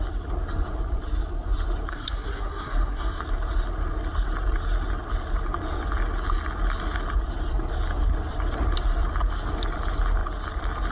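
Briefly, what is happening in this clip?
Steady noise of an electric mountain bike riding an enduro trail, heard from a camera on the bike or rider: wind buffeting the microphone, with tyre and bike noise and a few sharp clicks.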